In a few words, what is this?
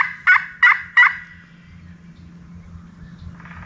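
turkey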